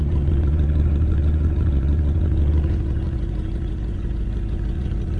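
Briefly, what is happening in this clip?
Audi RS5 B8's 4.2-litre V8 through an Armytrix valved exhaust, blipped in four quick pairs of sharp revs, each falling straight back to idle.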